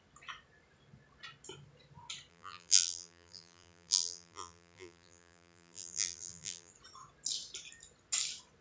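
Close-up eating sounds of a person chewing rice and fish curry eaten by hand: irregular wet clicks and lip smacks, with a few sharper smacks about two and a half seconds in, midway and near the end.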